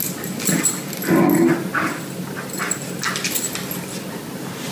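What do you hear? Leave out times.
Two dogs tussling in a tug of war over a stuffed toy.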